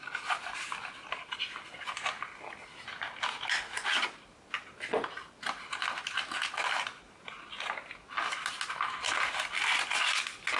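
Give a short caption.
Plastic packaging crinkling and rustling as it is handled by hand, with irregular crackles and a few sharp clicks.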